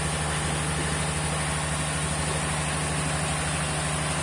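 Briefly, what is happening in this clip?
Sugarcane crushing mill machinery running steadily: a continuous low hum with a steady drone and an even mechanical rumble, without change.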